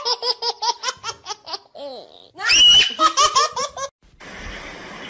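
A girl laughing hard and high-pitched: a quick run of ha-ha bursts, a shrill squeal, then another run, breaking off about four seconds in. A faint steady hiss follows.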